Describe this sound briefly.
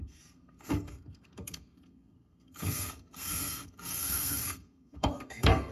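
Milwaukee cordless drill with a 5/16 nut driver bit loosening a screw-type hose clamp on a dishwasher drain hose. Knocks and clicks as the bit is fitted onto the clamp screw.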